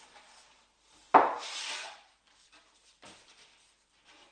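A folded cardboard game board slaps down onto a wooden table once, sharply, about a second in. Soft rubbing and light taps follow as it is opened out.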